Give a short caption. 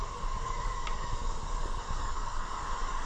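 Motorcycle being ridden.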